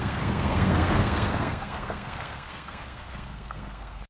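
Mercedes-Benz E-Class All-Terrain wagon driving on a dirt track: a hiss of tyres on loose sand and gravel over a low engine hum. It swells about a second in, then fades as the car pulls away.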